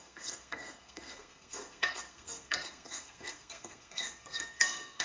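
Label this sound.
spoon stirring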